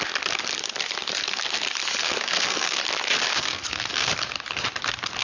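A plastic chip bag crackling and crinkling without a break as it is pulled open and handled close to the microphone.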